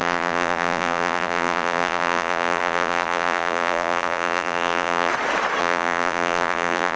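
Hall crowd applauding steadily after a won rally in a table tennis match, with a short high whistle about four seconds in.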